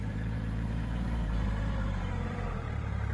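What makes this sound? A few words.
engine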